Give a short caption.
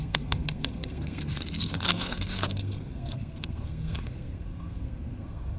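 Candy wrapper being crinkled and peeled off a lollipop by hand: sharp crackles.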